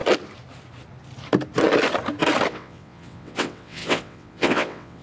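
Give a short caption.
Snow shovel scraping snow off a paved sidewalk.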